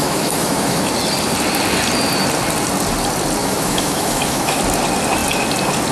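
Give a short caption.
Short chirping bird calls, a few in a row, over a steady outdoor hiss.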